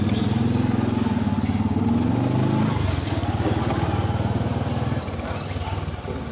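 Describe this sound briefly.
Engine of a passing motor vehicle.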